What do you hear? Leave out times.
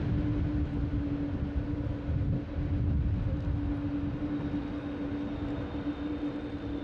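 Boeing 777 airliner's jet engines during the landing rollout.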